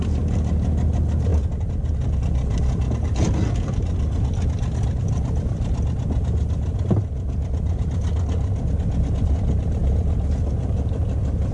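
Small boat's engine running steadily in reverse gear, backing the boat on its anchor, with a couple of faint knocks.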